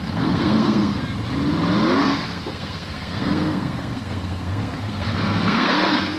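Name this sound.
car engine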